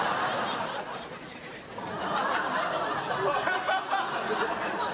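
Sitcom studio audience laughing at a punchline, easing off about one and a half seconds in and swelling into a second wave of laughter.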